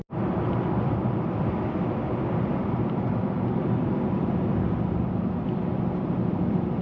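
Steady road and engine noise inside a moving car's cabin while cruising, with one very short dropout under half a second in.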